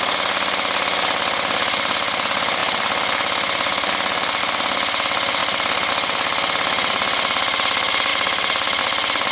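A&K full-metal M60VN airsoft electric gun (battery-driven AEG) firing one long continuous full-auto burst, a fast even rattle of the gearbox cycling that stops shortly before the end.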